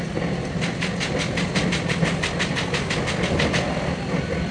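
A machine running with a steady low hum. About a second in, a quick, evenly spaced run of sharp clicks, about five a second, starts and lasts about three seconds.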